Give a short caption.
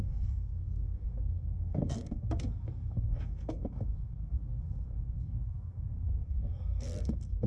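Hand ratchet on a long socket extension working a headlight mounting bolt, with scattered sharp clicks and knocks of metal tools, over a steady low rumble.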